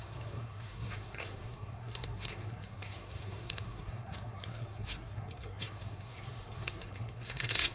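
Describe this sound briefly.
Soft crinkling and small taps of gloved hands folding a spring roll wrapper around its filling.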